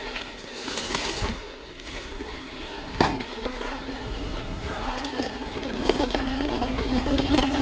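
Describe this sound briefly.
Mountain bike riding a loose, dusty dirt singletrack: tyres rolling and wind rushing over the camera microphone.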